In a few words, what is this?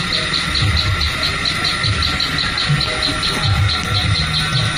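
insect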